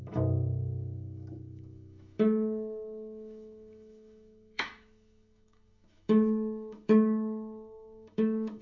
Umeå. Violin makers workshop.
Tuning a cello
26 February 2011, 14:18